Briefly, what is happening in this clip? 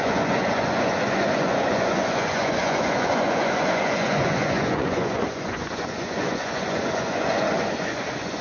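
A freight train of double-deck car-carrier wagons running past close by on a steel railway bridge.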